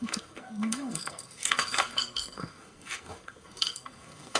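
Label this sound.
puppy play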